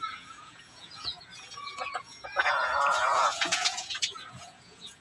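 A chicken gives one rough, rapidly pulsing cluck lasting about a second, about two and a half seconds in. Otherwise there are only a few faint clicks.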